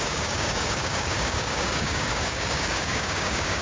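Man-made waterfall of the 9/11 Memorial reflecting pool: water cascading down the pool's walls into the basin, a steady rushing hiss.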